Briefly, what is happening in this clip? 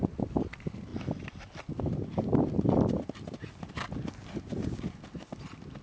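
Hoofbeats of a barefoot Appaloosa–Thoroughbred cross mare cantering under a rider on dry dirt ground: a steady run of quick, uneven thuds.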